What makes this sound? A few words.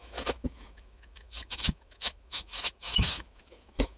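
paper towel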